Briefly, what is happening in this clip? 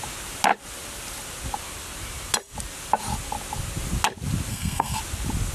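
A large broad-bladed knife chopping garlic cloves on a thick round wooden chopping block.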